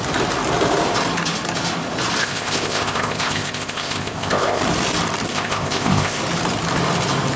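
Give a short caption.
Twin-shaft industrial shredder crushing a scrap motorcycle: a loud, continuous din of metal and plastic being torn and ground, with frequent sharp cracks.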